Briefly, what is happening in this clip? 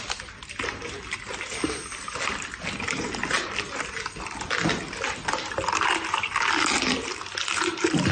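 Camels chewing cactus at close range.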